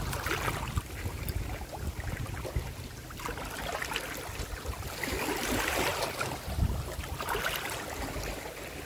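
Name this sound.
water lapping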